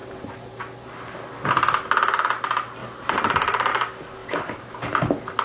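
Undercover Mouse cat toy's motor driving its wand under the nylon cover: two runs of rapid, even clicking about a second long each, about two seconds in and again shortly after. These are followed by scattered single light clicks.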